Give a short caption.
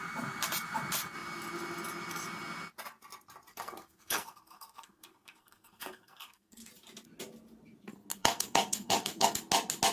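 Sharp metallic taps and knocks of a hammer working a steel strip on a steel block.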